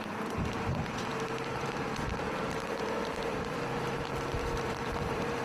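Hailstones striking the chase van's roof and body in scattered, irregular sharp hits, over a steady rushing noise and a faint hum.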